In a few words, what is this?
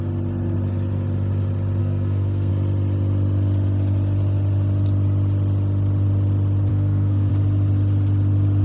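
bus engine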